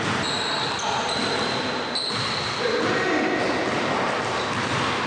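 A basketball is dribbled on a hardwood gym floor while sneakers squeak as the players move, with several high squeaks.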